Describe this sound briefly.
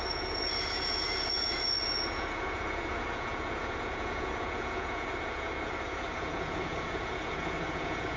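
Diesel railcar engine running steadily.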